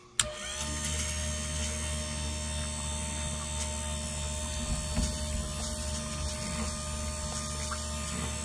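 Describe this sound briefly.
A click.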